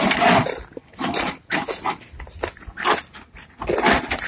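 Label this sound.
footsteps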